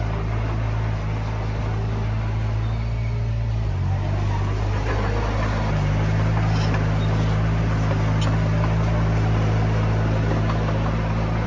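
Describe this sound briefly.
Diesel engine of a Komatsu D20P bulldozer running steadily under work.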